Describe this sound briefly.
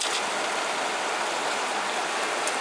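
Steady rush of river water, with a couple of light clicks from gravel shifting in a plastic scoop.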